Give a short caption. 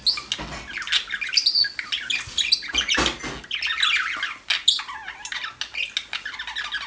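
Two pet budgerigars warbling and chirping to each other in a steady, busy chatter of quick, high notes. A few soft thumps are heard along the way.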